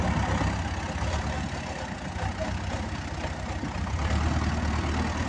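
T-40 tractor's two-cylinder air-cooled diesel engine running steadily while pulling a plough, a low pulsing throb that dips a little in the middle and comes back up near the end.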